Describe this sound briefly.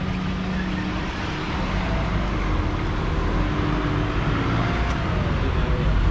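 Town street ambience: a steady low rumble of traffic.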